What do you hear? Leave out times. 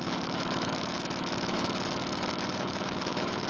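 Motorcycle engines running at low speed in a slow procession, a steady drone.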